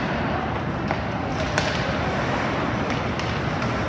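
Ice hockey game play: a steady hiss of skates on the ice, broken by several sharp clacks of sticks and puck, the loudest a little under two seconds in.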